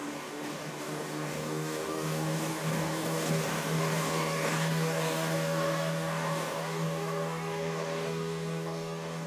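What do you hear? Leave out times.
Speedboat's outboard motor running at speed as the boat passes close by.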